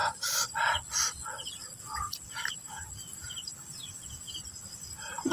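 A person chewing grilled snail, with smacking mouth sounds about three a second that fade out after about a second, leaving near silence broken by a few faint ticks.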